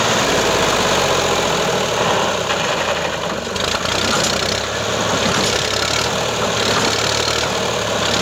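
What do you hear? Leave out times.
IMT 540 tractor's diesel engine running hard under heavy load as it drags a loaded trolley out of soft, rutted ground, with sharp knocks at intervals.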